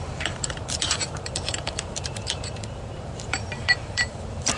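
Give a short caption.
Sharp metallic clicks and clinks of a chainsaw chain and a small hand tool being handled as the loosened chain is worked off the bar of an Echo 7310 chainsaw, jammed by wood chips packed under the sprocket cover. The clicks come singly and irregularly.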